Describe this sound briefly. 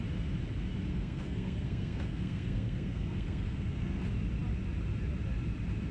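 Steady cabin noise inside an Airbus A320-family jet airliner on descent: a deep, even rush of engines and airflow with a faint high whine riding on top.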